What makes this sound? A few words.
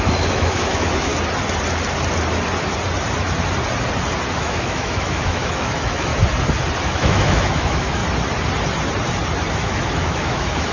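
rain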